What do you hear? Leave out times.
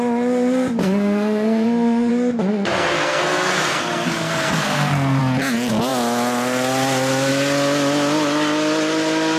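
Rally car engines revving hard on a stage, pitch climbing under acceleration and dropping at each gear change, with tyre noise.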